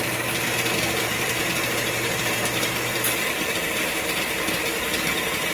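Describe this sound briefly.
Lavazza LB 4710 espresso machine humming steadily.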